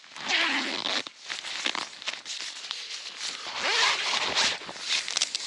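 A tent door zip being unzipped in several pulls.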